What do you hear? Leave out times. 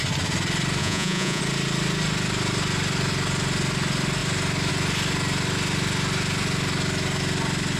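Yamaha WR155R's single-cylinder four-stroke engine idling steadily, its firing pulses even and close-miked.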